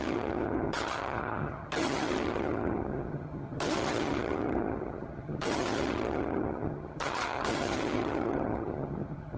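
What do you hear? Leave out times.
Rifle shots at an indoor shooting range.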